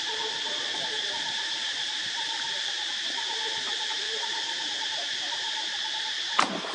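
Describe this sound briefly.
Steady high-pitched insect chorus.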